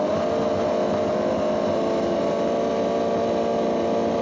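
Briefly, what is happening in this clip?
Two drag-racing sport bikes, a Suzuki Hayabusa and a BMW S1000RR with an aftermarket Brocks exhaust, both inline-fours, run on motor only with no nitrous. The engines idle.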